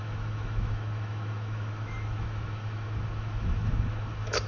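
Steady low hum, with a single sharp click near the end as the dial face is being worked off a VW Beetle speedometer.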